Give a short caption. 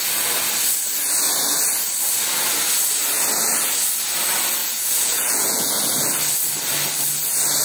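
High-pressure washer jet hissing steadily against a truck's tarpaulin curtain side, blasting off mud.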